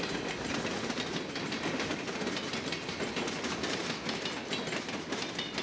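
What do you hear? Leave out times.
A long string of empty open-top coal hopper cars rolling past at steady speed: a continuous clatter of steel wheels on rail and rattling car bodies, with many small clicks throughout.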